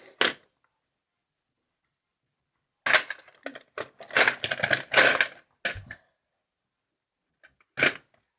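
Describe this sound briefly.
Hard small objects rattling and clattering in several separate bursts, like pencils and brushes being handled in a plastic bowl.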